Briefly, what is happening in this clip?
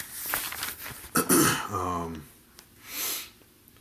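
Rustling handling noise.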